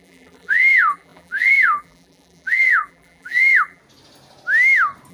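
A person whistling a string of short call notes, each rising and then falling in pitch, about once a second, to call racing pigeons into the loft.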